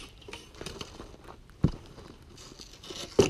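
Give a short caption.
Dry branches being snapped and handled by hand, irregular sharp cracks among snow crunching.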